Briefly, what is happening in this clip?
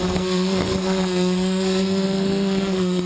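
Quadcopter's electric motors and propellers droning steadily, heard up close from a camera on the frame, the pitch wavering and dipping briefly a couple of times as motor speeds change in flight.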